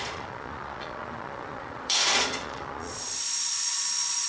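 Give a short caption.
Two sharp hammer blows on a center punch, marking hole centers on steel square tubing.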